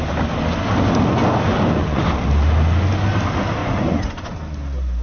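Suzuki Jimny JB74's engine working under load as it climbs a steep, loose dirt slope, with tyres scrabbling on the gravel and dirt. The engine's low note swells twice, about two seconds in and again near the end.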